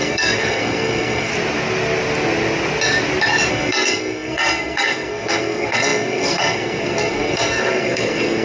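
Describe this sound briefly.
Metal spoon clinking and scraping against dishes while eating.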